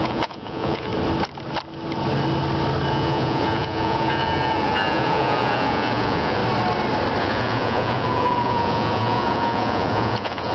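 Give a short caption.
Diesel-electric locomotives at the head of a BNSF freight train pass close by, their engines running loud and steady.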